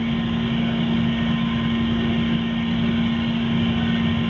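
Steady mechanical hum: one constant low tone over an even rumbling noise, unchanged throughout.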